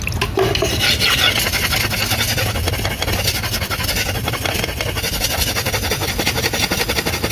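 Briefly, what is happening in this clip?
Lathe chisel being sharpened on a wet whetstone. First come scattered clinks and knocks of steel and stone being handled.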